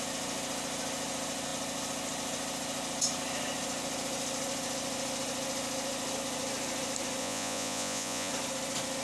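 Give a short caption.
A machine running with a steady hum.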